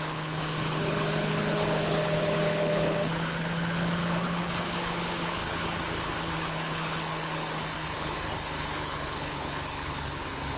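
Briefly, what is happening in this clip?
Venturi Atlantique 300's turbocharged V6 running at a steady speed on the road, its pitch holding level. Heard from a camera mounted on the outside of the car, under a heavy rush of wind and road noise.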